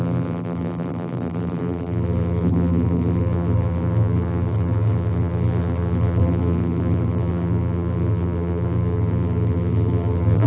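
Steady low drone of a truck's diesel engine heard inside the cab while driving. It drops a little in pitch about one and a half seconds in.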